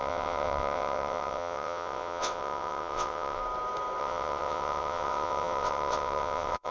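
Hot-air popcorn popper (Wear-Ever Popcorn Pumper) roasting coffee beans: its fan and heater blow with a steady rush and a whine, while a few sharp cracks pop from the beans during first crack, the loudest about two seconds in. The sound drops out for an instant near the end.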